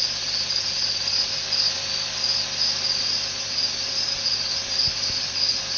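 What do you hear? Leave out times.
Crickets chirping steadily, a continuous high-pitched trill that does not let up.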